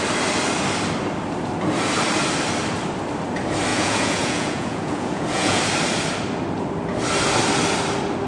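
Hand scraping across the surface of a wall-mounted painted panel, dried pigment being scraped back in long strokes. Each stroke is a loud rasping hiss lasting about a second, repeating roughly every two seconds, about five times.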